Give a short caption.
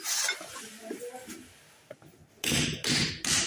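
Metal knocks and clatter from a power steering gearbox being handled and worked on.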